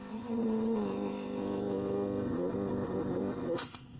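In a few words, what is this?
vacuum motor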